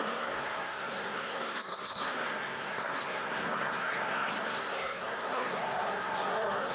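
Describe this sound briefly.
A steady, high-pitched insect trill, made of rapid even pulses.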